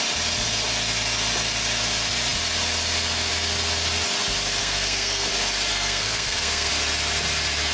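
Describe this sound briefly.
PlasmaCAM CNC plasma torch cutting metal plate: a steady hiss of the arc and cutting air.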